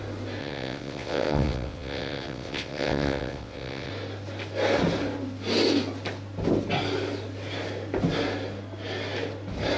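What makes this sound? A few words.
footsteps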